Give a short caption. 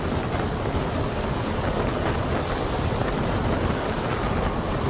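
Storm wind buffeting the microphone over heavy surf breaking on the shore, a steady rushing noise with a deep rumble.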